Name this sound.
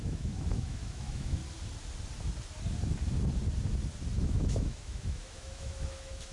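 wind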